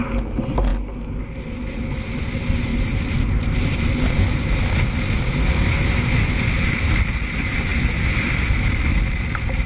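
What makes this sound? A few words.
car engine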